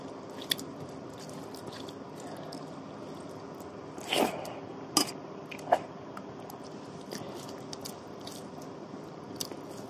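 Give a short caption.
Eating by hand.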